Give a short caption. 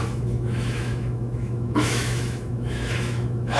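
A man breathing hard after heavy exercise, out of breath and recovering.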